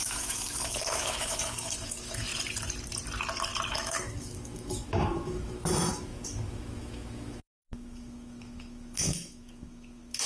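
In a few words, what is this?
water pouring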